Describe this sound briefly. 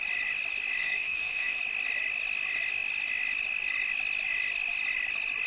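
Night chorus of calling insects: one steady high-pitched trill.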